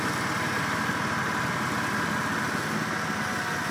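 Fertilizer spreader broadcasting ammonium sulfate on turf, running steadily: an even hiss over the low drone of the engine driving it.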